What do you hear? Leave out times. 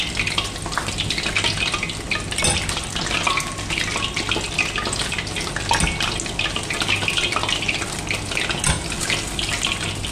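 Spoonfuls of gemat dough frying in a wok of hot oil: a steady crackling sizzle.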